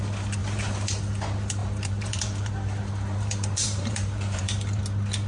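Cats eating rice and fish from a plate: a run of small, irregularly spaced clicks and crunches as they chew and their food knocks on the plate, over a steady low hum.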